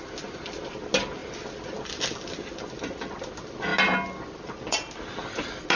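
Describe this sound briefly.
Hot bacon grease sizzling steadily in a cast iron skillet, with a slotted metal spatula scraping the pan and clinking against a ceramic bowl at irregular moments as diced bacon is lifted out.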